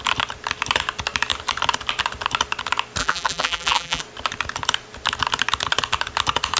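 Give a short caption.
Typing on a Tada68 mechanical keyboard with lubed Gateron Yellow linear switches and lubed stabilizers.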